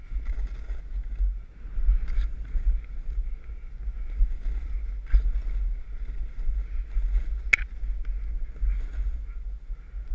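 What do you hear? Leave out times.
Snowboard riding through powder snow: the board hisses steadily over the snow while wind rumbles on the action-camera microphone.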